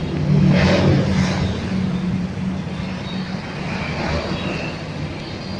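A steady low motor hum, like an engine running, louder for a moment about half a second in.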